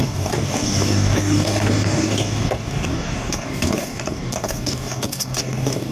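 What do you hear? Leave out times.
Ice pick stabbing into a block of ice, a rapid irregular series of sharp taps and cracks as chunks split off. A steady low hum runs underneath for much of it.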